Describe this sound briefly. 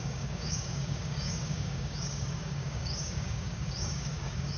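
Outdoor insect ambience.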